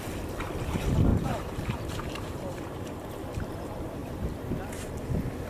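Steady wind rumbling on the microphone over open sea water, with faint voices in the background.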